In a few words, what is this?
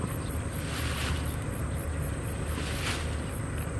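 insects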